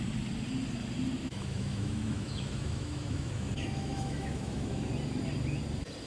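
Outdoor ambience: a steady low background rumble with a few brief, falling bird chirps scattered through it.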